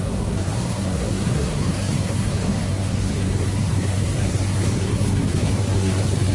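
A steady low motor hum, growing a little louder near the end.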